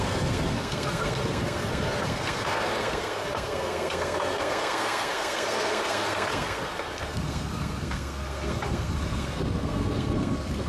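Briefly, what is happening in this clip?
Forestry forwarder's diesel engine running under load as its hydraulic crane handles logs.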